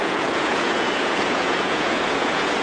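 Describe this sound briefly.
Audience applauding: a steady, dense wash of clapping.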